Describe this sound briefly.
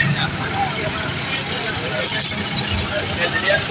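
Street traffic: a farm tractor's diesel engine running as it pulls a loaded sugarcane trolley past at close range, with motorcycle engines and scattered background voices.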